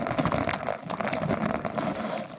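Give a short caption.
Mountain bike rolling along a dirt trail, heard through a handlebar-mounted camera: steady tyre noise on the dirt with constant rattling and knocks from the bike over bumps.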